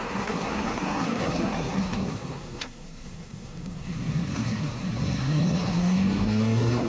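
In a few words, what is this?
car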